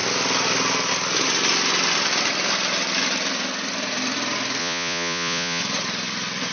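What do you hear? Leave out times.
Harbor Freight Predator 212cc single-cylinder four-stroke engine running on a go-kart as it drives, held below full throttle because the engine is still in its break-in period.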